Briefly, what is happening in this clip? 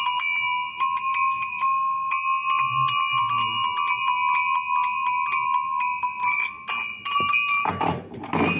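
Metal goat bells shaken by hand, their clappers striking rapidly in a continuous jangling ring.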